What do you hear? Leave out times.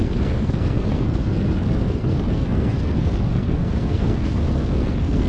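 Loud, continuous low rumble of wind buffeting the microphone beside passing road traffic.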